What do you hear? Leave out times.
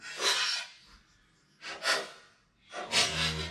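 A small dog sniffing and snorting hard at a treat puzzle.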